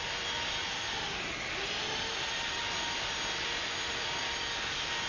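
Rotary hammer drill (perforator) running continuously, a loud steady machine noise whose motor pitch dips briefly and recovers about one and a half seconds in, as if the bit is loaded.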